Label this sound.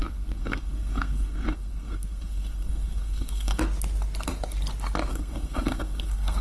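clay chewing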